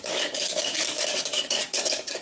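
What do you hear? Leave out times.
Metal spoon scraping finely ground powder from the inside of a stainless-steel mixer-grinder jar and around its blade, in quick rasping scrapes that ring on the steel. There are a few brief pauses.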